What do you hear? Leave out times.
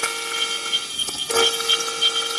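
Milling machine running, its spindle whining steadily while a high-speed-steel cutter plunge-cuts the side of a metal block, with fine ticking throughout.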